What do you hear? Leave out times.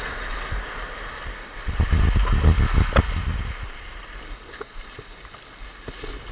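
Skis hissing steadily over packed snow.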